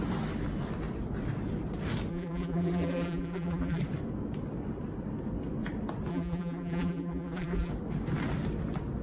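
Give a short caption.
Collapsible fabric storage box being handled and unfolded: the stiff fabric panels rustle and scrape, with a few short sharp knocks.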